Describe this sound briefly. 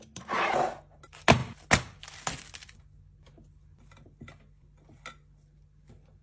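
Close-up food-handling sounds: sharp clicks and knocks as food is set into clear plastic storage containers, with stretches of plastic packaging rustling and crinkling.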